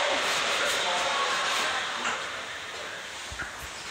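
Inside a Mitsubishi ELEMOTION passenger elevator car: a soft sound from the car fades away over the first two seconds into quiet, and small clicks come a little past two seconds and again near the end.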